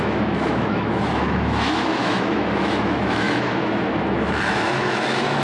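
Monster truck's supercharged V8 engine running hard, revving up and down.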